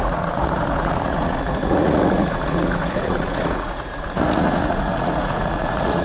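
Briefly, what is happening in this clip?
Electric hand mixer running on a low setting, its beaters creaming butter with caster and brown sugar in a bowl.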